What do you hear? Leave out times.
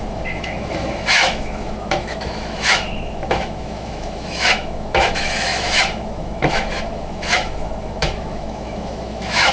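A 6-inch putty knife scraping spackle across drywall over mesh tape, in a series of short, irregular strokes as the first coat is spread and smoothed.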